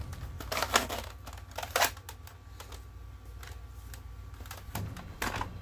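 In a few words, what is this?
toy blaster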